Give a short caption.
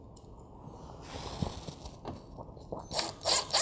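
Cordless drill-driver driving a T25 Torx screw into the top of a car grille.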